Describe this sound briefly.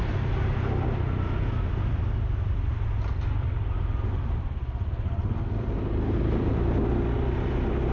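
Honda Super Cub C125's single-cylinder 125 cc engine and exhaust running steadily while the bike is ridden.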